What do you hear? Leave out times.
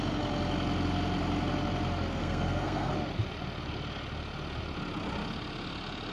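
Diesel farm tractor engine running under load as it drags a rear levelling blade through loose soil and manure.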